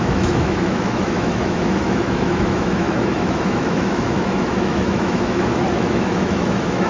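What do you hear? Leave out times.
Steady hum of a TriMet MAX light-rail train standing at the platform with its doors open, its air-conditioning and onboard equipment running.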